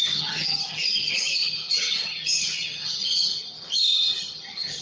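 Many small birds chirping at once, a busy run of short overlapping high chirps, loudest right at the start and again about four seconds in.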